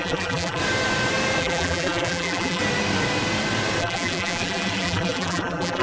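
Steady hum and hiss of a car assembly plant: ventilation and machinery running, with a few steady tones held throughout.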